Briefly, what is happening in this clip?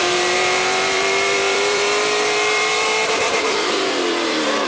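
2001 Corvette Z06's LS6 V8 through a Corsa exhaust, run on a chassis dyno.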